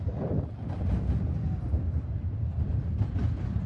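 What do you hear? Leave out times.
Double-stack intermodal freight train passing: a steady, loud rumble of loaded container well cars with wheels clicking over the rail joints.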